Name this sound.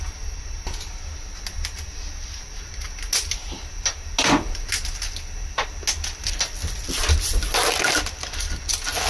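plastic packaging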